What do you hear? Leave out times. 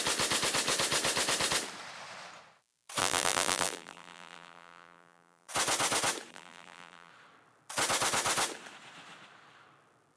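French Hotchkiss strip-fed machine gun in 8mm Lebel firing.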